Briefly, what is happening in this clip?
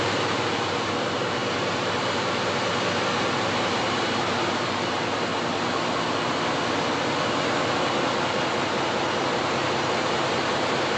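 Loud, steady drone of large engines running in an engine room.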